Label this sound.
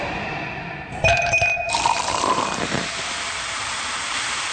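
soda can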